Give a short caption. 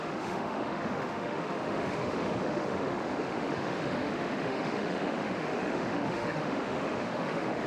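Steady rush of a fast-flowing river, heard from mid-stream with the microphone just above the water.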